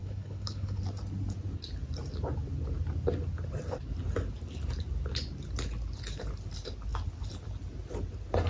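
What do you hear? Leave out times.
A person chewing a mouthful of rice and spicy chicken curry close to the microphone, with many short mouth clicks and smacks throughout.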